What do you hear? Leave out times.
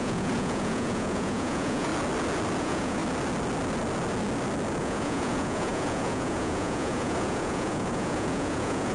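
Steady, loud rushing noise on the onboard audio of a Bixler 2 FPV plane in flight: airflow and the electric pusher propeller, with no clear motor whine standing out.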